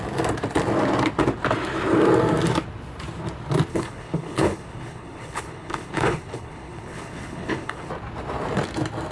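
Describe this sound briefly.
A cardboard shipping box being opened by hand: scissors cutting packing tape, tape tearing away and paper crinkling, with scattered sharp knocks and taps from the scissors and cardboard flaps.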